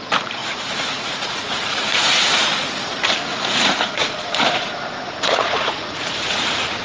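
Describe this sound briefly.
Water splashing and sloshing in irregular bursts, with sharp clicks and knocks among them, for most of the stretch.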